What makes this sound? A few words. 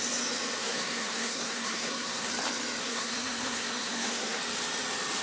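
combine harvester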